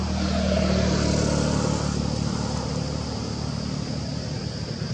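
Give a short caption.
A motor vehicle's engine approaching and passing on the road.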